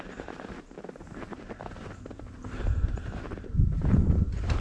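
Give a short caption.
Footsteps crunching through powdery snow at a steady walking pace.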